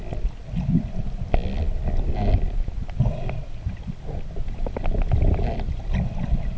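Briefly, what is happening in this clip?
Muffled underwater water noise picked up by a camera in a waterproof housing: irregular low rumbles and swishes of water moving around it as the diver swims.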